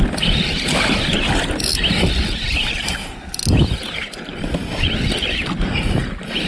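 Wind buffeting the microphone over water lapping against a small outrigger boat's hull, with a couple of short knocks about one and a half and three and a half seconds in.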